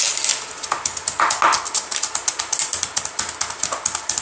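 Kitchen knife dicing an onion on a wooden cutting board: quick, irregular taps of the blade striking the board, a couple of louder knocks about one and a half seconds in.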